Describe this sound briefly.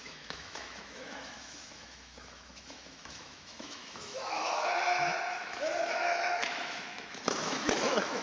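Indoor football in a sports hall: the ball being kicked and players' running footsteps, with players calling out.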